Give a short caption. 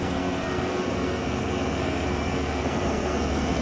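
Heavy diesel engine of maize-silage farm machinery running hard and steady.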